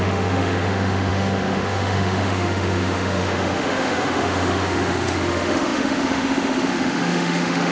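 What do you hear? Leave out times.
Semi truck's diesel engine working hard under load while pulling a weight sled, a loud steady drone.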